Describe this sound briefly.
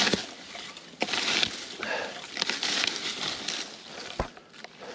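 Footsteps crunching and brushing through dry, matted grass on a steep slope, an uneven run of rustles and crackles.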